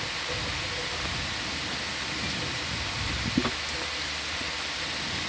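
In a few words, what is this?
room tone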